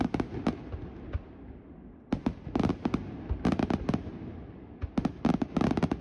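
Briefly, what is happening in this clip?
Aerial fireworks display.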